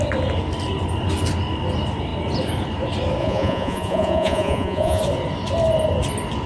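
A dove cooing faintly in the background, a series of short low coo notes, about six in all, over a faint steady hum.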